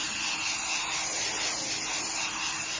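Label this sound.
aerosol spray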